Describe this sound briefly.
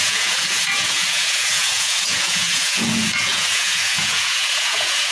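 Potato and eggplant pieces sizzling as they fry in spiced oil in a metal karahi, with a steady hiss. A metal spatula stirs and scrapes them against the pan many times over.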